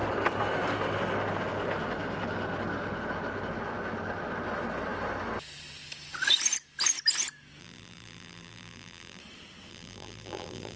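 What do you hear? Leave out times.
Maxitrak Alice miniature live-steam quarry locomotive running along the track: a steady rushing noise of steam and wheels on the rails, with a high squeal.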